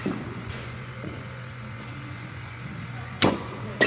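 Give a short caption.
Sharp cracks of baseballs being pitched and hit in an indoor batting cage, four loud ones and a weaker one, each echoing briefly in the hall, over a steady low hum.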